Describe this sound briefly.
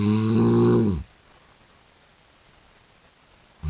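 A person snoring.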